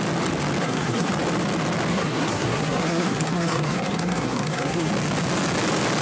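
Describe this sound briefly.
Steady outdoor background noise: an even low rumble with a hiss over it and no distinct events.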